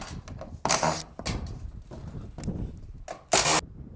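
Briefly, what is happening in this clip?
Cordless driver backing screws out of a metal gutter and roof edge in about four short runs, with clicks and knocks of metal between them.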